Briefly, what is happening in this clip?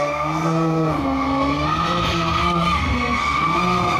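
A car doing donuts.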